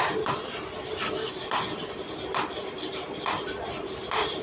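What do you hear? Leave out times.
White chalk writing on a green chalkboard: irregular sharp taps and short scratches as the letters are written.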